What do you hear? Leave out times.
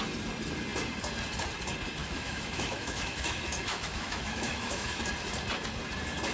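Freight train tank wagons rolling past close by, their wheels clacking steadily over the rail joints, with a thin high steady ringing from the wheels running under the rumble.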